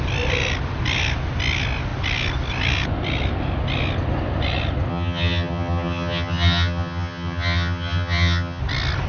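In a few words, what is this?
footsteps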